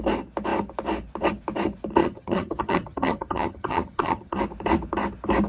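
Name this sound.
knife scraping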